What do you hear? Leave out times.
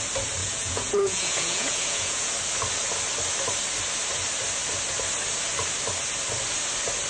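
Chopped onion and tomato frying on high heat in oil in a pressure-cooker pan: a steady sizzle, with a wooden spatula stirring and scraping in small scattered clicks.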